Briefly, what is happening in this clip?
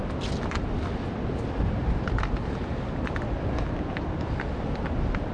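Footsteps on gravel and loose stones at a creek's edge: irregular crunches and clicks over a steady rushing noise.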